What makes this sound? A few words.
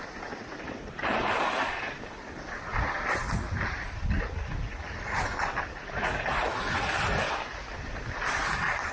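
skis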